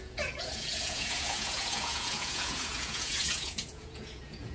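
Water running from a tap into a small plastic mug, starting about half a second in and shut off sharply near the end.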